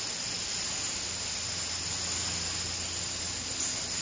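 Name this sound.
insects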